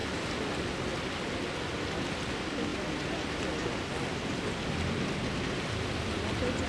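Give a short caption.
Steady rushing noise of wind on the microphone.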